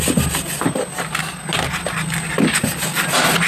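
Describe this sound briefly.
Rubbing and scattered light knocks and taps from a handheld phone being moved and handled, over a steady low hum.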